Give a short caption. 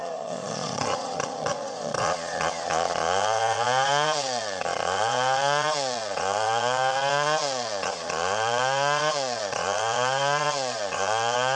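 Stihl 070 two-stroke chainsaw cutting through a felled tree's limbs and trunk.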